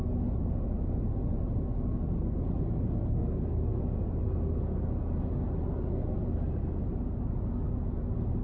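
Steady low road and engine rumble of a car driving at motorway speed, heard from inside the car, with a single brief knock about three seconds in.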